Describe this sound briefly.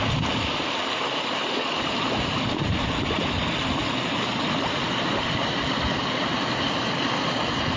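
Steady gurgling of running water in a koi pond, with a few short splashes and slurps now and then from koi breaking the surface.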